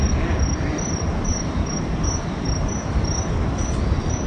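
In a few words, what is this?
insect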